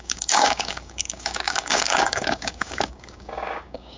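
A foil trading-card pack wrapper being torn open and crinkled in the hands: a run of crackling rustles, loudest about half a second in and again around two seconds, dying away after about three seconds.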